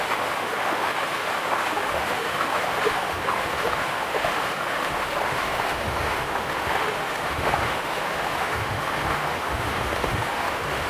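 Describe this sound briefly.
Steady rush and splash of sea water as a wire-mesh fish trap is hauled up beside a boat.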